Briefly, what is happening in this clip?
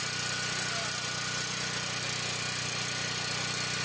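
Generator set's engine running steadily at a constant speed, with no change in pitch.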